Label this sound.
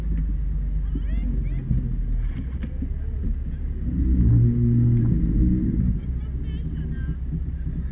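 car engine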